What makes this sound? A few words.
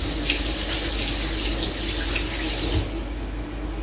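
water tap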